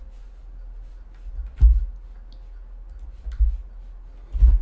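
Steady low hum with a few scattered clicks and low knocks, the strongest a little under two seconds in and a double knock near the end.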